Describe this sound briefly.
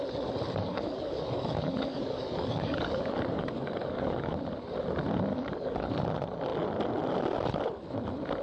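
Plarail battery toy train running along plastic track, heard from on board: a steady motor whir and wheel rattle with frequent clacks as it crosses the track joints.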